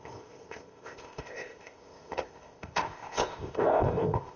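Metal top cover of an Icom IC-7300 transceiver being handled and set back onto the chassis. Light clicks and taps, then a sharp click about three and a half seconds in, followed by a brief scraping slide and a few low thumps as the cover goes down onto the radio.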